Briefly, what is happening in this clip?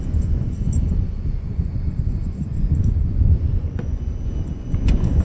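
Steady low rumble of wind on the microphone.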